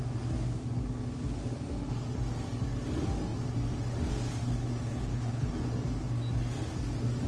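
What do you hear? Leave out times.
Motorboat engine running steadily at speed, a loud low drone, with water rushing along the hull through choppy waves.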